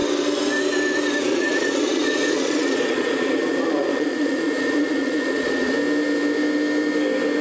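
Hydraulic pump of a 1/14-scale Lesu ET26L RC excavator whining steadily as the boom and bucket work, its pitch wavering slightly with the load.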